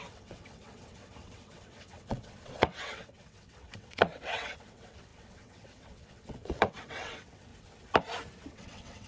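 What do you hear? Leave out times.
Large kitchen knife cutting bell peppers and red onions on a wooden cutting board.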